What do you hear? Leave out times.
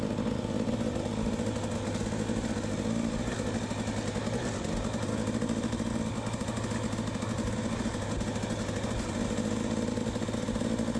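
KTM 300 two-stroke dirt bike engine running while riding along a dirt trail.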